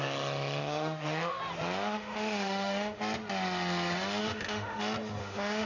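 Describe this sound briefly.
Car engines revving hard and held at high revs, the pitch dipping and climbing as the cars push, with tyres spinning and squealing. Repeated sharp crunches and knocks of cars and caravan wreckage hitting each other break in throughout.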